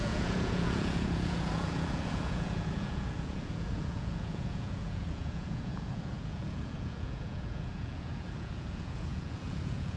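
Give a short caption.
City street traffic, mostly motorbikes running past.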